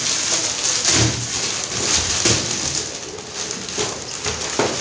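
Plastic packaging rustling and crinkling as a gift shirt is unwrapped by hand, with a few sharper crackles.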